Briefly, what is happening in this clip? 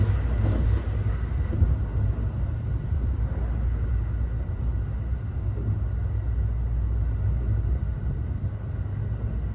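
Running noise heard inside an unpowered JR West 321 series trailer car (Saha 321): a steady low rumble of wheels on rail, with occasional short knocks.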